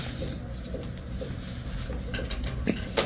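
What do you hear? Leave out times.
Dry-erase marker writing on a whiteboard: short scratching, squeaking strokes over a low steady room rumble.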